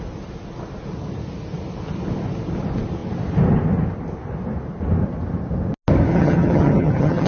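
A thunderstorm: low rolling thunder rumbles and fades, then swells again about halfway through, over heavy rain. After a brief dropout about five and a half seconds in, a louder rush of rain noise follows.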